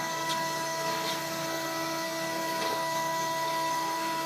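Press brake running, its motor giving a steady hum with several fixed tones while the steel strip is bent, with a few faint ticks.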